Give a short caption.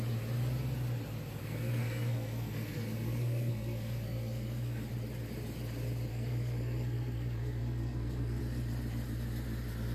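Car engine running, a steady low rumble that swells slightly a few times.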